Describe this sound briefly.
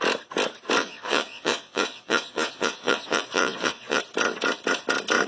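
Small nitro glow engine of an HPI Savage 25 RC monster truck being pull-started: several bursts of rapid cranking strokes with pauses between pulls. It is hard to start because its fuel line had been taken off and it is low on fuel.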